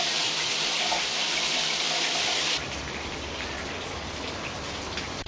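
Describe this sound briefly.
Shower spray hissing steadily.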